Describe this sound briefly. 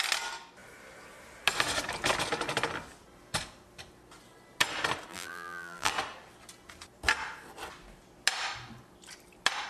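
Clinks and clatter of copper mugs, a glass and bottles being picked up and set down on a kitchen counter while cocktails are mixed. The sounds come as a string of short, separate knocks and rattles.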